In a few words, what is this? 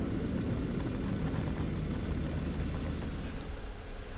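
vehicle engine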